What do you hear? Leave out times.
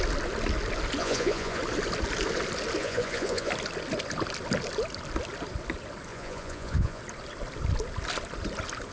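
River water burbling and rippling around a drifting kayak.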